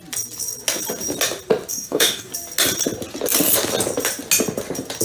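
A cat's paws and claws tapping and scrabbling on wooden flooring as it dashes and pounces at a feather wand toy, a quick run of sharp taps with a flurry of scuffling about two and a half seconds in.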